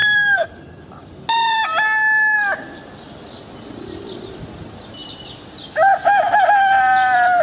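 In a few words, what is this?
rooster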